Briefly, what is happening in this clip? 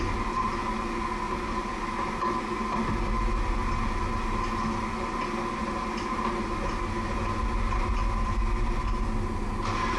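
Electric hand mixer running steadily, its beaters working in a metal bowl, with a few light clicks.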